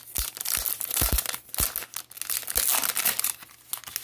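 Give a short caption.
Foil wrapper of an Upper Deck hockey card pack being torn open and crinkled by hand.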